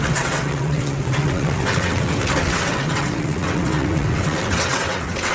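MWM 6.12 TCE inline-six turbo diesel of a Volksbus 17-230 EOD city bus running steadily, heard aboard the bus, with rattling and clatter over the low engine note.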